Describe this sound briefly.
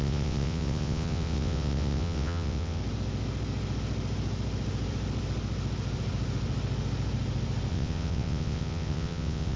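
Floatplane's engine and propeller droning steadily, heard inside the cockpit during the approach and landing on water.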